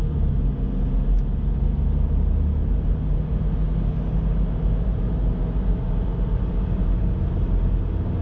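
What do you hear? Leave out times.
A car driving.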